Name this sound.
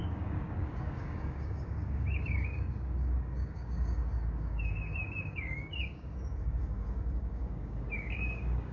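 bird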